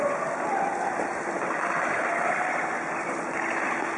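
Ice hockey game sounds on an indoor rink: a steady noise of skates on the ice and the hall's background, with a few faint distant shouts and light stick clicks.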